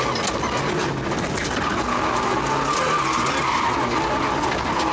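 Mitsubishi Lancer Evo VII rally car's turbocharged four-cylinder engine running under load, heard from inside the cabin, with heavy tyre and road noise. A few sharp cracks cut through, the first about half a second in.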